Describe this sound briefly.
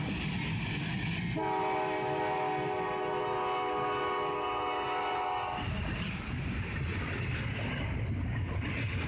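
CSX double-stack freight train led by three GE AC4400CW diesel locomotives approaching, its rumble growing louder, while the lead locomotive's air horn sounds a chord in a series of long blasts with short breaks between them. After the horn stops, the locomotives' engines and the wheels of the container cars pass close by with a loud rumble and a clickety-clack.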